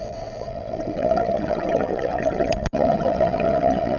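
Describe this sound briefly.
Scuba diver breathing through a regulator underwater.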